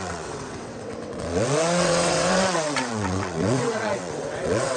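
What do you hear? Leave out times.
Chainsaw engine revved in repeated short bursts.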